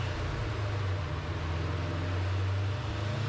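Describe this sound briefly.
2013 Subaru STI's turbocharged 2.5-litre flat-four engine running on a chassis dyno, its pitch shifting up and down.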